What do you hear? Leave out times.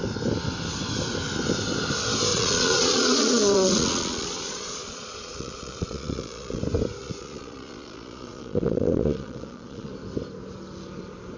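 Radial engine of a CY Models La-7 radio-control warbird, a Moki S180, running in flight as the plane passes overhead.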